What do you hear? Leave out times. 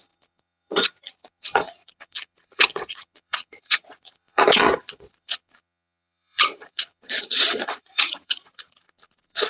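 A person chewing mouthfuls of fried tofu and rice, heard as irregular chewing and crunching with small clicks and quiet gaps between.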